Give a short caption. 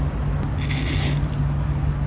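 Typing on a MacBook Pro laptop keyboard.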